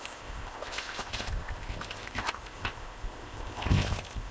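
Footsteps clicking and scraping over loose, slippery slate, with wind rumbling on the microphone in gusts that swell about four seconds in.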